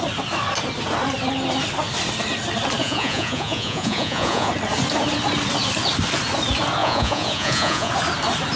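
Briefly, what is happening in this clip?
Domestic chickens clucking on and off.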